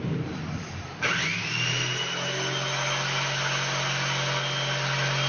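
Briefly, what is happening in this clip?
Electric jigsaw running steadily as it cuts a round speaker hole in the wooden top of a speaker box, with a high whine over the motor.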